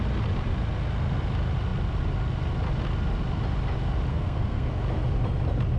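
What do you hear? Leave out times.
A 1985 Honda VT250F Integra's 250 cc V-twin engine runs steadily under way.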